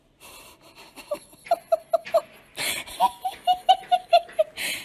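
A person laughing hard: two runs of quick, high-pitched 'ha' pulses, each run ending in a loud breathy intake of breath.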